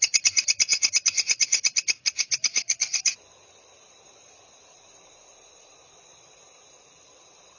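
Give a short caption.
Walang kecek katydid (a green bush cricket) stridulating.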